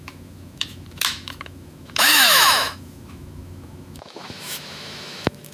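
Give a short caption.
Black+Decker BDCD8 8-volt cordless drill/driver with a screwdriver bit, run free in four short bursts; each spins up in pitch and winds down again.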